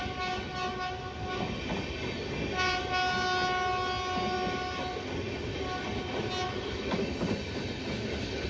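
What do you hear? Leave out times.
Electric locomotive's horn sounding several long blasts.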